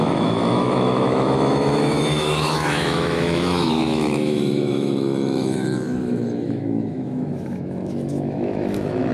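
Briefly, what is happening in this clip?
Motorcycle engines running on a course, revving up and down so the pitch rises and falls again and again as the bikes accelerate and slow. At times two engines are heard at once.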